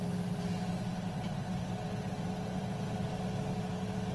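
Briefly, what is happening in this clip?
Heavy diesel engines of earthmoving machines running steadily.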